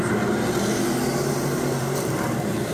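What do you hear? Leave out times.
Several street stock race cars' engines running together as the pack circles the track, with overlapping engine notes that shift in pitch as the cars go by.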